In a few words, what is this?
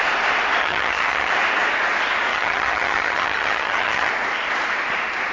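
audience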